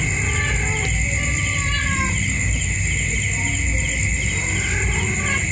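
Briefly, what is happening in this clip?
Night insect chorus.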